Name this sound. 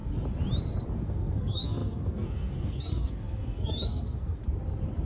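goshawk chick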